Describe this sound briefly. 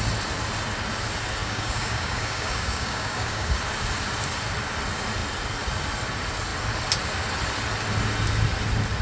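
Farm tractor engine running steadily while pulling a round baler picking up hay, a continuous mechanical rumble with a low hum that swells as the machine passes closer.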